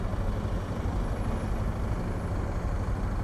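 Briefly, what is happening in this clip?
Yamaha XTZ 250's single-cylinder engine idling steadily at a stop.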